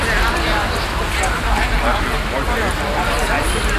Rüttenscheid, Essen, Deutschland - essen, rüttenscheider str, street and
Auf der Rüttenscheider Straße an einem milden Frühjahrstag. Der Klang des Strassenverkehrs und das Ambiente der Menschen in einem offenen Strassencafe.
At the Rüttenscher Street on a mild spring morning. The traffic sound and the sound of people in an open street cafe.
Projekt - Stadtklang//: Hörorte - topographic field recordings and social ambiences